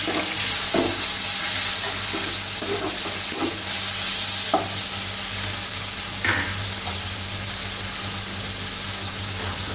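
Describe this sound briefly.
Grated onion sizzling steadily in hot oil in a kadai.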